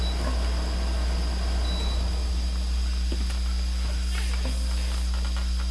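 Steady low electrical hum from a switched-on guitar amplifier, with faint clicks of the guitar being handled in the last couple of seconds.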